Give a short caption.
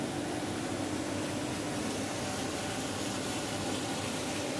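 OMET Multifilm 520 FP flexo printing press running, its web moving through the rollers: a steady mechanical din with a constant hum.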